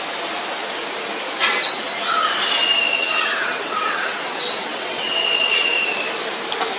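Outdoor forest ambience with birds calling: several short whistled notes and two longer level whistles, over a steady background hiss. There are a few sharp clicks, one at the start and one about one and a half seconds in.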